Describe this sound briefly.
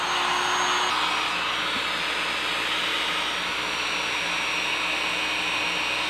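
Handheld rotary tool with a thin cut-off disc running steadily, its high whine dipping and wavering in pitch as the spinning disc is worked against a plastic figure's neck connector to trim it.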